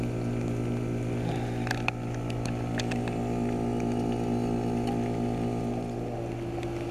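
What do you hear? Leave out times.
Outdoor unit of a Ruud Achiever RP14 heat pump running through its defrost cycle.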